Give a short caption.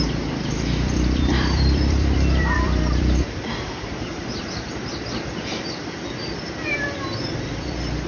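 A cat meowing several times in short, downward-sliding calls. Before them comes a brief crinkle of a plastic bag being handled.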